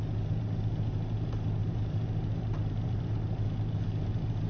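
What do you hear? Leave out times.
Isuzu Erga Mio city bus's diesel engine idling steadily with the bus standing still, heard from inside the passenger cabin as a constant low hum.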